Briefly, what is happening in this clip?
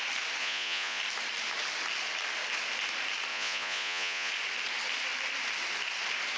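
A crowd clapping continuously in a long, steady round of applause.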